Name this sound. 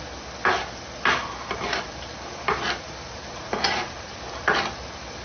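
frying pan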